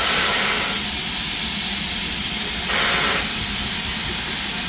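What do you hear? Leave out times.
LMS Black Five steam locomotive 44871 standing at a platform, hissing steam steadily over a low rumble.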